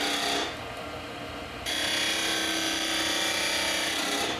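Skew chisel cutting into cocobolo spinning on a wood lathe, making V cuts to part the piece off its faceplate: a loud cutting noise over the lathe's steady hum. The cut stops about half a second in and resumes about two seconds in for some two and a half seconds.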